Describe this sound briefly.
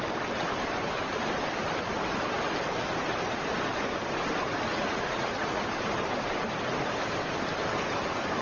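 Heavy rain heard while riding a scooter through it: a steady, even hiss that never lets up.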